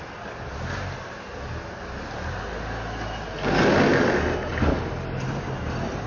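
Forklift running and driving past close by, its motor humming low and steady; the sound swells to its loudest a little past halfway as the truck passes, with a short knock just after.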